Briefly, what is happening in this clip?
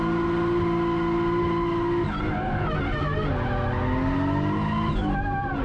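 Turbocharged BMW M50B20 straight-six in a Nissan 180SX drift car, heard from inside.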